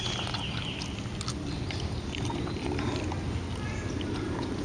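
Great Dane puppy gnawing and tearing at a whole raw rabbit, with scattered small wet clicks and crunches of chewing throughout, and a faint high chirp near the start.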